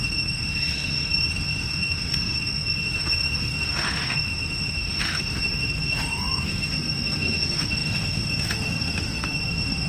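Steady high-pitched insect drone, one unbroken whine with an overtone, over a low rumble. A short rising chirp cuts in about two-thirds of the way through.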